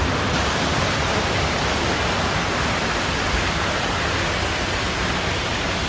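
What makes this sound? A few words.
waterfall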